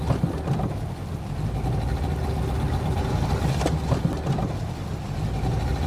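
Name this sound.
outboard motor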